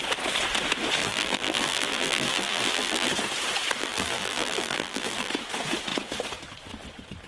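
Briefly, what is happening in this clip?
Horse plunging into a cross-country water jump.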